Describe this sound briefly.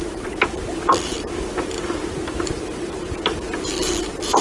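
Fishing reel being worked while a hooked fish pulls against the bent rod. A few sharp clicks come through.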